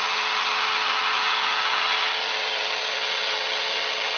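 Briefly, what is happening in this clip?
Light aircraft piston engine and propeller running steadily at high power as the plane climbs out after a bounced landing, heard from the cockpit with a steady rush of airflow.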